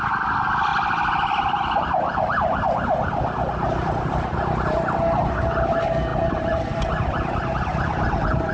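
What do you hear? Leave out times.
Ambulance siren wailing and growing steadily louder as it approaches.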